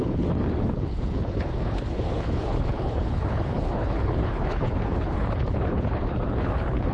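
Wind buffeting the microphone of a camera moving at road-race speed, a steady heavy rushing noise without a break.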